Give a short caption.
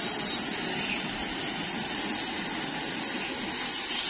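Water jetting from a brass garden-hose spray nozzle and splashing onto a concrete path: a steady hiss and spatter that holds even throughout.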